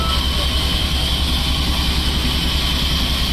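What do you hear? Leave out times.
Large vertical band sawmill running, its blade cutting through a log on the carriage: a steady machine drone with a high whine and hiss over a low hum.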